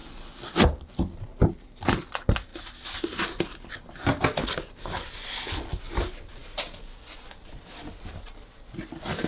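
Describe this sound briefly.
Protective paper wrap being peeled and torn off the back and stand of a new iMac: irregular rustling and tearing.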